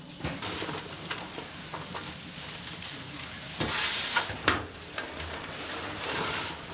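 Gloved hands tossing and mixing sliced onions and chopped parsley in a large steel tray: rustling, with a louder rush of tossed handfuls about three and a half seconds in and again near the end, and a few sharp knocks.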